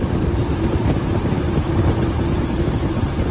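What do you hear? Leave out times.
Steady, loud helicopter engine and rotor noise heard from aboard the aircraft, with a low hum running through it.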